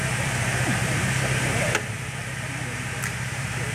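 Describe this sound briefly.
A steady low hum with faint, murmured voices in the background.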